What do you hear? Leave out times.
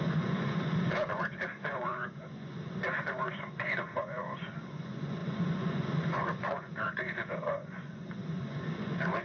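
Two men talking in an old taped interview recording, sounding muffled and dull with little treble.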